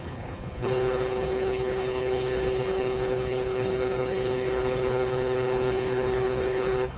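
Cruise ship Asuka's horn sounding one long, steady blast of two notes held together. It starts about a second in, lasts about six seconds and cuts off sharply, over a low harbour background.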